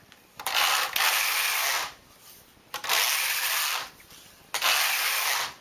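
Carriage of a domestic flatbed knitting machine slid back and forth across the metal needle bed, knitting rows of yarn: three passes, each a rasping whir of about a second to a second and a half, the last two nearly back to back.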